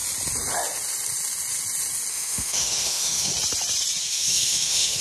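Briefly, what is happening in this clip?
Food sizzling on a grill over a small wood-burning stove: a steady hiss with a few faint crackles.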